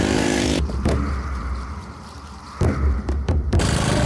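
Small motorbike engine running, loud for the first second and then fading to a low hum. A few sharp knocks come near the end.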